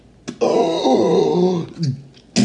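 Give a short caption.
A man clearing his throat and groaning in a run of voiced bursts.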